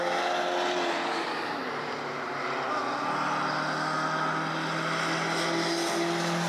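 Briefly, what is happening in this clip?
Car engines accelerating through a bend of a race circuit.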